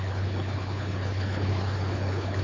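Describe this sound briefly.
Heavy engine of a borewell drilling rig running steadily.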